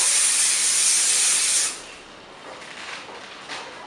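Aerosol hairspray can sprayed in one steady hiss that stops about two seconds in, setting a teased section of hair held upright.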